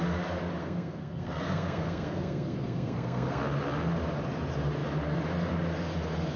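Small motocross bike engines running at varying throttle on a dirt track inside a large hall.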